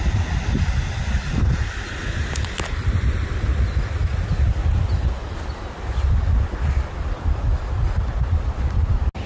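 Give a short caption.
Shallow river water running steadily over rocks, a constant rushing hiss.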